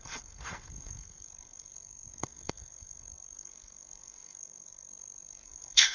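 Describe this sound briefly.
Handling noise from a man jigging a short ice-fishing rod over a hole.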